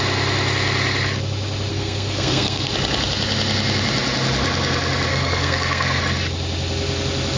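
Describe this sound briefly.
Belt grinder running while a knife blade held in a steel grinding jig is pressed against the sanding belt to grind the bevel: a steady motor hum under a harsh grinding hiss.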